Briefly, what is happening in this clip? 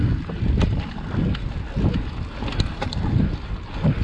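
Wind buffeting the microphone while riding a Trek Fuel EX 8 full-suspension mountain bike on a dirt trail: a dense low rumble, with scattered sharp clicks and rattles from the bike.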